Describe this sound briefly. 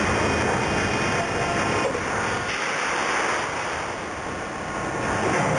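Rotary railcar dumper unloading coal cars.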